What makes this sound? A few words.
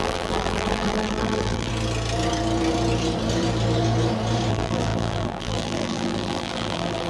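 car engine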